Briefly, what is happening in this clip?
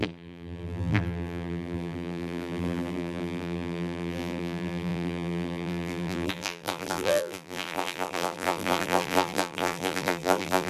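A steady electrical hum.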